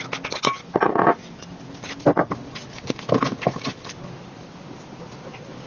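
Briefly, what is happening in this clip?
Food-preparation handling sounds.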